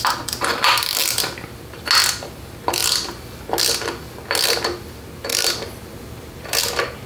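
Ratchet wrench with a hex socket clicking in short bursts, about one a second, as it snugs up a hex bolt on an engine's oil filter adapter.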